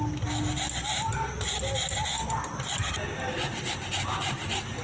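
Whole rose apples (jamrul) grated on a stainless-steel box grater into a steel bowl, in repeated short strokes of fruit scraping over the metal teeth.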